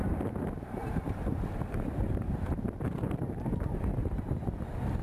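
Wind buffeting the microphone, a steady low rumble with gusty fluctuations that covers most other sound.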